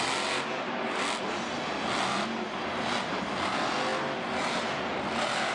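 Monster truck's supercharged big-block V8 engine revving hard, surging up and down about once a second.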